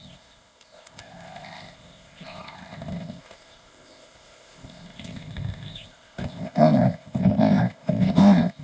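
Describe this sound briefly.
Leopard roaring: a few quieter low grunts.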